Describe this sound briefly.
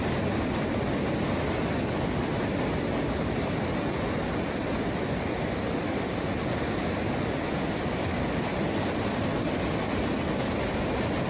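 Ocean surf.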